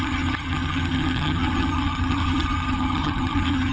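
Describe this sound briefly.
Enduro dirt-bike engine running under way, its revs rising and falling again and again as the throttle is worked.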